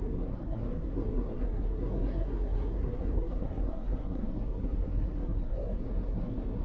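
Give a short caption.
Onboard sound of a 1998 Volvo B10BLE bus's rear-mounted diesel engine pulling the bus along: a heavy low rumble with an engine note that rises and falls several times as it accelerates and changes gear, and a few light rattles.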